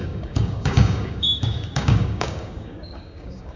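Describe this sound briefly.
Volleyballs smacking on hands and bouncing on a hardwood gym floor, many sharp knocks at irregular intervals, echoing in the big hall, with voices of players and spectators calling and talking.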